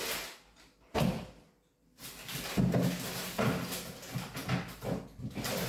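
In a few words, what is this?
fridge door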